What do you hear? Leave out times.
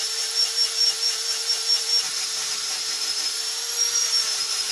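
Handheld angle grinder with a sanding disc sanding wood.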